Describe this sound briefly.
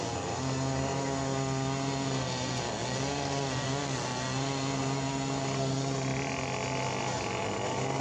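A motor vehicle's engine running steadily nearby, a low hum whose pitch wavers slightly.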